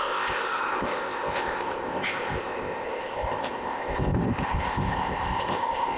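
A handheld gas torch burning with a steady, hissing flame while it heats an old subframe bushing so the rubber melts and the bushing can be pushed out. Short metal knocks break in here and there, with a louder low thump about four seconds in.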